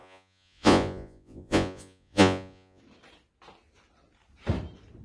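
Three sharp metal clunks as a loaf pan is set down on the stovetop, then two softer knocks as the oven door is pulled open.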